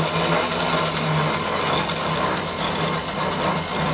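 Milling machine table power feed running steadily, traversing the table carrying the cylinder head under the face mill: a steady mechanical whir with a low hum.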